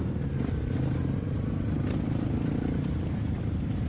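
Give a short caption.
Yamaha WR155 single-cylinder four-stroke trail-bike engine running at low speed on a dirt trail, heard close up from on the bike.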